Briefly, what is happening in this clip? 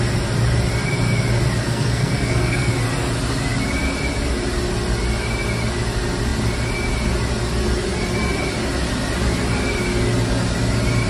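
Industrial grinding machine running.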